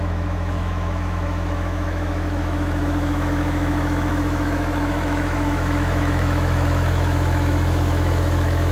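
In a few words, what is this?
diesel engine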